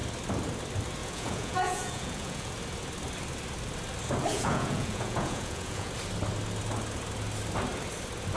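A steady low rumble of background noise, with a few short thuds and scuffs from bare feet and bodies moving on the ring canvas during clinch work.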